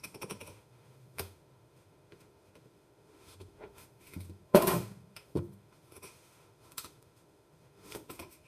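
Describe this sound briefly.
A knife prying and scraping coconut meat out of a halved coconut shell: scattered clicks and scrapes of the blade against the hard shell.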